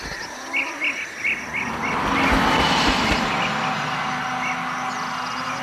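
Small birds chirping in short, repeated high notes, while a passing vehicle's noise swells about two to three seconds in and then fades slowly.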